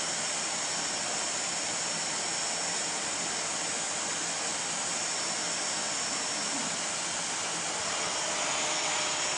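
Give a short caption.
Canister vacuum cleaner running steadily: a loud rushing suction noise with a thin high whine.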